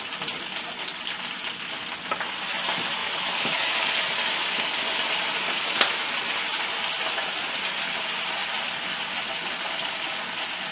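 Fresh spinach sizzling as it wilts in hot olive oil in a frying pan. The hiss is steady and gets louder about two and a half seconds in. The spinach is stirred with a utensil, with one sharp tap near the middle.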